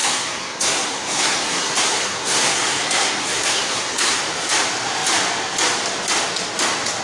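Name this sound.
drinking glasses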